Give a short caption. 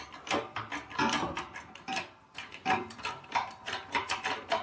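Metal clanking and clicking from a shop press working a mini lathe headstock on steel blocks, pressing its spindle and gear out.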